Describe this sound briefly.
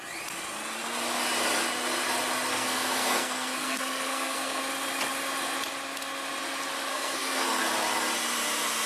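RIDGID power pipe threading machine running with a steady motor hum.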